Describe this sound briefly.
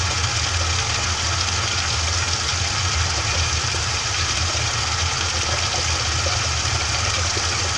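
Top-loading washing machine making a steady low hum with an even hiss over it, heard from inside its drum.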